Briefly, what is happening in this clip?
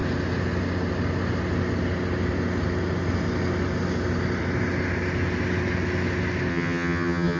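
An engine running steadily at an even pitch, a constant hum with a light noisy wash over it.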